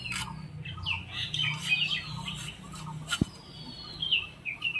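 Small birds chirping and twittering with short falling whistles, and a few sharp clicks, twice standing out clearly, of a boti blade cutting through Malabar spinach seed stems.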